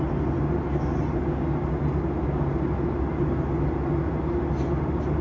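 Jet airliner cabin noise in flight: a steady drone of engines and rushing air with a low hum running through it.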